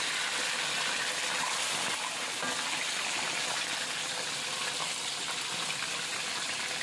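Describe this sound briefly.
Whole tilapia deep-frying in hot oil in a wok.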